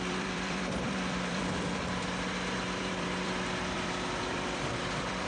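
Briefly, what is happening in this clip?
Mack LEU garbage truck running.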